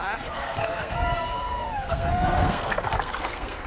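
Low rumbling and splashing of sea water and wind against a waterproof action camera held at the water's surface, heaviest a little past halfway. A person's long, drawn-out call sounds over it.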